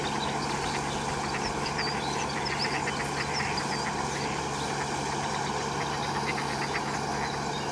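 Pond-side ambience: ducks quacking in short runs and small birds chirping, over a steady low hum.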